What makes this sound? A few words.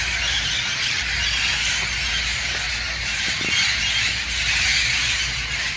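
parrot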